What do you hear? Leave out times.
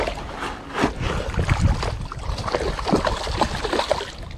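A hooked trout thrashing and splashing at the surface of shallow water as it is pulled in to the bank.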